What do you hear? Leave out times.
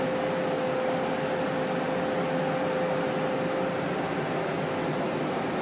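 Air-O-Fan GB-36R airblast vineyard sprayer running, its PTO-driven steel axial-flow fan blowing air and spray into the vines. It makes a loud, steady rush of air with a constant whine.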